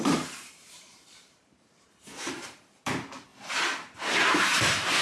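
Dryback luxury vinyl planks rubbing and sliding as they are set down onto the glued floor and pressed into place by hand. A scraping burst comes at the start, then after a short quiet spell several more short scrapes follow.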